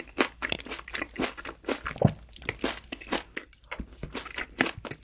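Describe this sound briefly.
Close-miked chewing of mixed-berry chocolate cake.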